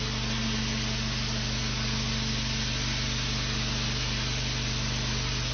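A pressure washer runs steadily: the wand's jet hisses as it blasts the concrete, over the machine's steady low hum.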